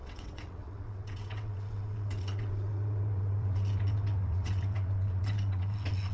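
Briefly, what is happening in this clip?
Scattered metal clicks and clinks of hand tools working a threaded pulley installer, pressing a power steering pulley onto the pump shaft.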